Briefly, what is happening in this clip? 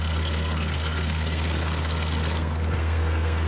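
Diesel tractor engine running steadily under load, driving a PTO stump grinder, with spells of harsh grinding noise coming and going as the cutter wheel chews into a pine stump.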